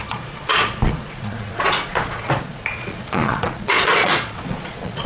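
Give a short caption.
A metal table knife clinking and scraping against the inside of a glass honey jar as honey is scooped out.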